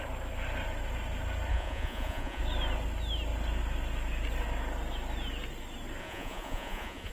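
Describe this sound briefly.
Dutch police car's two-tone siren, switching back and forth between two pitches.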